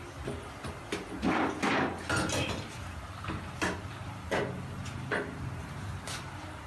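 A series of sharp knocks and bangs, the loudest about one and a half seconds in, over a steady low hum.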